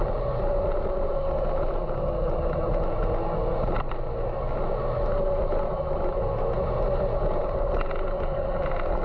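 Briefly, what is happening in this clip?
A vehicle running steadily: an even, loud drone with a hum that slowly wavers in pitch.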